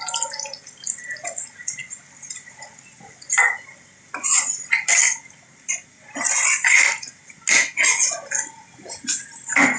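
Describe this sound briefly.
Chicken, potato and cabbage curry sizzling in a steel pan with a steady hiss, broken by two loud metal clanks.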